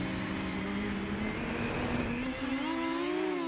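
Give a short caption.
Versacopter 280 quadcopter's electric motors and propellers running in flight, heard close from the onboard camera.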